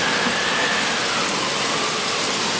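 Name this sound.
rain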